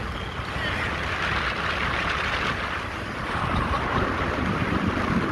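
A motorboat under way on calm water: a steady rush of wind and water, with wind buffeting the microphone.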